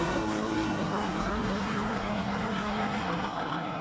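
Pickup truck's engine at full throttle on a quarter-mile drag run. Its pitch drops at a gear change right at the start, climbs slowly, then drops at another shift about three seconds in. The sound slowly fades as the truck pulls away.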